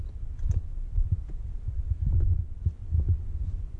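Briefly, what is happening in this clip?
Uneven low rumble of wind buffeting the microphone, with scattered light clicks and knocks.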